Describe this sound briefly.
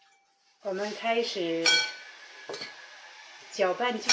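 Metal utensils clinking and scraping against a glass mixing bowl as shredded potato salad is tossed. The scraping makes repeated pitched squeaks, after a quieter start.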